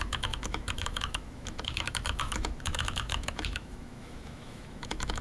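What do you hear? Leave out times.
Two-handed typing on a custom DZ60 60% mechanical keyboard with a polycarbonate plate and case, lubed Hako Royal True switches and HKGaming Chalk keycaps.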